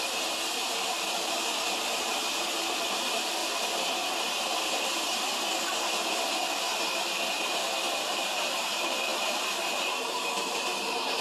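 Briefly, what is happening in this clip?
Sawmill saw running steadily: a loud, even hiss with a few steady tones underneath, holding without a break.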